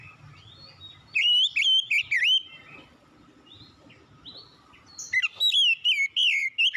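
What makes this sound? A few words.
magpie-robin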